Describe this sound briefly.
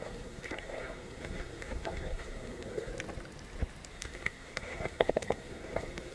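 Underwater sound picked up through a camera's waterproof housing.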